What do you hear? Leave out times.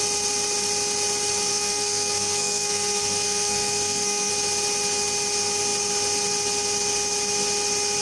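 JET wood lathe running steadily with an even motor whine, turning a wooden lure blank.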